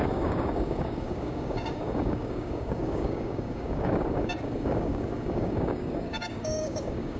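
Steady wind rush and road noise while riding a TVS Jupiter 125 cc scooter, its engine barely heard under the wind. A short vehicle horn honk sounds about six and a half seconds in.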